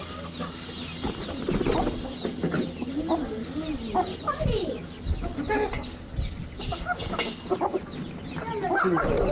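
Aseel chickens clucking, while mustard seed patters from a plastic bag into a steel bowl. About eight and a half seconds in, a chicken beats its wings loudly beside the bowl.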